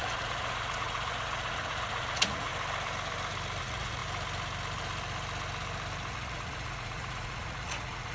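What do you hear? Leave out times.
John Deere 2240 tractor's engine idling steadily.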